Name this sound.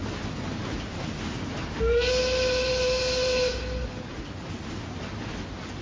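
steam whistle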